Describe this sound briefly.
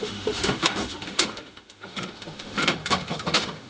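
A string of sharp clicks and knocks from equipment being handled in a small aircraft cockpit, irregular and close to the microphone.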